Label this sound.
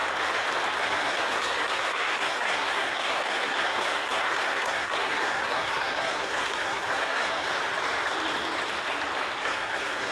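audience applause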